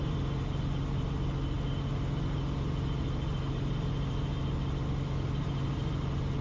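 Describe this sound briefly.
Helicopter in flight: a steady, loud drone of engine and rotor with a constant low hum.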